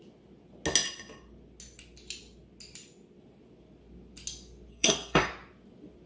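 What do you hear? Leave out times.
A utensil clinks and scrapes against white ceramic bowls while a tomato-and-spice paste is mixed.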